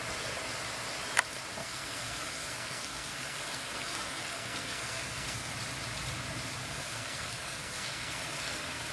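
Heavy rain pouring steadily onto standing water on a paved terrace, splashing hard. One sharp tap sounds about one and a half seconds in.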